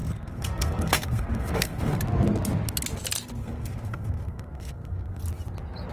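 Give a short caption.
Light clicks and rattles of plumbing fittings and a no-hub coupling being handled, over a steady low rumble.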